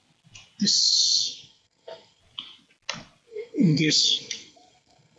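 A man's voice saying "this" twice, hesitantly, with a few faint short clicks in the pause between.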